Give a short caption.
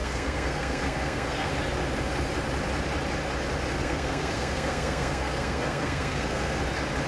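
Standing passenger train's diesel engine idling with a steady low hum.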